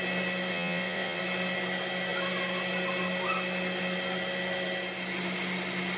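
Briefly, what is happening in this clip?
A workshop machine's electric motor running with a steady hum and whine, its pitch jumping suddenly to a new steady note a few times.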